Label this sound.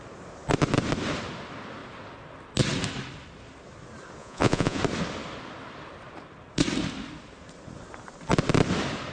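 fireworks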